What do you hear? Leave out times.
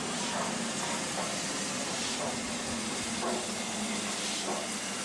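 Steam locomotive Flying Scotsman, the LNER A3 Pacific 4472, passing close by with loud hissing steam and a few knocks from its wheels and running gear.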